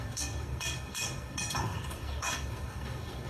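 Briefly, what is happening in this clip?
Chopsticks and a ceramic spoon clicking and clinking against a glass bowl while eating, a dozen or so light, irregular taps over a low steady hum.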